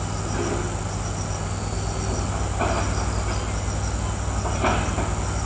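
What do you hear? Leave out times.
Steady high-pitched trilling of crickets or other insects, over a low steady hum, with a handful of soft clicks scattered through.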